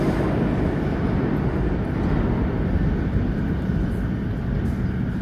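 R142 subway train pulling away into the tunnel: a steady low rumble of wheels and motors that slowly fades as it recedes.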